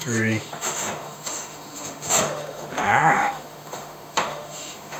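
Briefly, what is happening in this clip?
Plastic computer case fan scraping and rubbing against wooden slats as it is held and shifted into place, in a series of short scrapes and knocks.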